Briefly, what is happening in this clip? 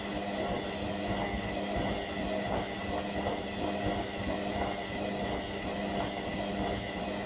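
Indesit front-loading washing machine running a wash, its drum turning through sudsy water: a steady motor hum with water swishing in the drum.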